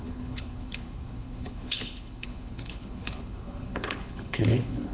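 Handling noise on a table: scattered clicks and taps, then a low thump and a short rasp as a utility knife and a roll of electrical tape are handled and put down, over a low steady hum.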